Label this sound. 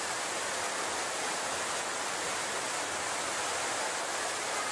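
water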